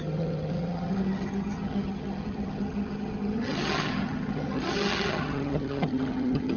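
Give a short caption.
Suzuki GSX-R1000 inline-four with a full Akrapovic exhaust revving hard again and again, its pitch climbing and dropping with each burst of throttle, heard from inside a following car.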